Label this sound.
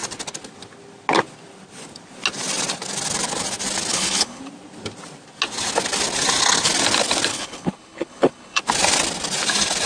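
rag on wood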